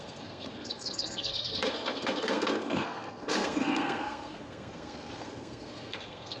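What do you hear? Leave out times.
Small metallic clicks and clinks from needle-nose pliers as the wire connectors are pulled off and pushed onto the terminals of an AC condenser's run capacitor.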